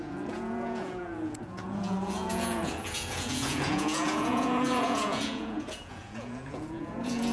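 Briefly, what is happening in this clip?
Many cattle mooing over one another, their calls overlapping almost without a break.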